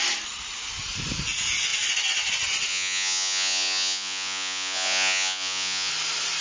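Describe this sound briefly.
Angle grinder working car-body sheet steel in several long runs.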